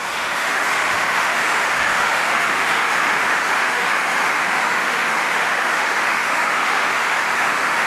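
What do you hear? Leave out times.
Audience applauding.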